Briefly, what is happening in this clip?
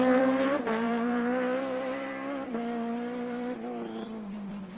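Rally car engines revving hard and shifting through the gears as cars take the bends of a tarmac stage, the pitch climbing and dropping with each change.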